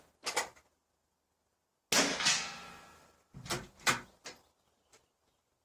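A .22 small-bore running target rifle shot, a sharp crack with a long echoing tail, about one and a half seconds in. Short clicks come before it, and a quick run of sharp clicks and knocks follows about a second and a half later.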